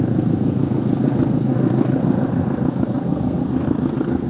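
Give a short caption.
Passenger multiple-unit train running along the line, a steady rumble.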